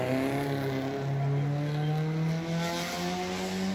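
Audi S1 Quattro rally car's turbocharged five-cylinder engine running hard under load, its pitch climbing steadily as the car accelerates.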